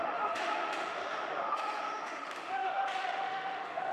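Ball hockey being played on a concrete arena floor: repeated sharp clacks of sticks striking the ball and the floor, with players' voices calling out over them.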